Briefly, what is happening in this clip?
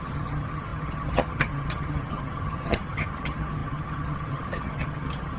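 Tarot cards being dealt and laid down on a cloth-covered table: scattered soft taps and slides of the cards, with a few sharp clicks.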